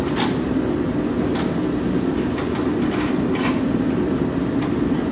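Small metal clicks and taps of wire ring terminals and nuts being fitted and hand-tightened onto the terminal studs of a conductor-rail end feed, about seven irregular clicks over a steady low hum.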